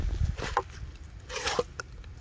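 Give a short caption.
A serrated knife scraping the loosened dark skin off a piece of briefly scalded goat tripe on a wooden cutting board.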